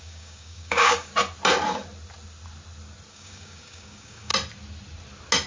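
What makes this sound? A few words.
spoon on pan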